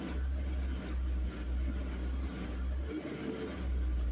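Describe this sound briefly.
A vehicle's engine and tyres heard from inside the cab as it drives over a rough dirt road.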